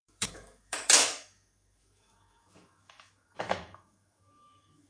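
Stainless-steel kitchen bowls and plates clinking and knocking as they are handled: a few sharp knocks in the first second and a half, the loudest about a second in, then fainter taps and one more knock near the four-second mark.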